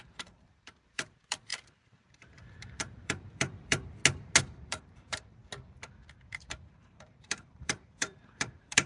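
Hammer tapping a screwdriver held against the carburetor's mixture-screw caps, trying to knock the caps out: a quick, uneven run of sharp metallic taps, about three a second, with a short pause about one and a half seconds in.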